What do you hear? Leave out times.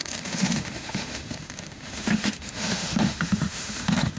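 Plastic bags rustling and crinkling in irregular spurts as they are handled and pulled out of a plastic bucket, with a few dull knocks.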